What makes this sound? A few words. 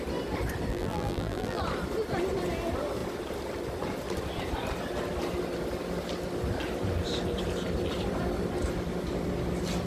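train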